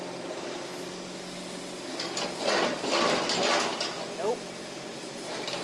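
Kubota KX71-3 mini excavator's diesel engine running steadily. From about two to three and a half seconds in there is a louder spell of scraping and clatter as the dozer blade pushes sandy dirt and the tracks drive forward.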